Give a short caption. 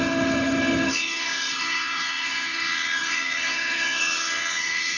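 SCM F410 surface planer running with a loud, steady whine from its spinning cutterhead while boards are pushed across it and planed. The cutting sound shifts abruptly several times as passes begin and end.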